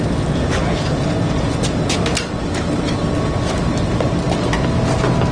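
Sharp clicks and clacks of a road bike's rear wheel being secured and the bike set moving, one louder clack about two seconds in, over a steady low mechanical hum.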